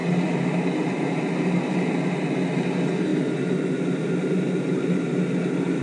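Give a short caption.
Metal-melting furnace running with aluminium casings in its crucible.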